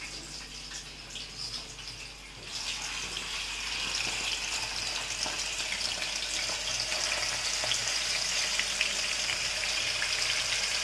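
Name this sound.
frying oil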